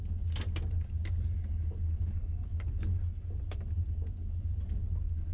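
Steady low rumble of a moving passenger train heard from inside the carriage, with a few sharp clicks and knocks in the first four seconds.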